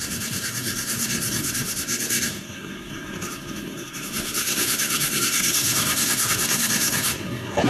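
Graphite pencil shading on drawing paper: quick, even scratchy strokes, about five a second, pausing about two and a half seconds in and starting again. A louder brief rustle near the end.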